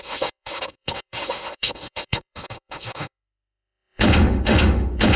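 A pen scratching on paper in a quick run of short strokes, as a handwritten logo is written out. Then come three heavy, deep hits about half a second apart, each ringing out, which are the loudest sounds.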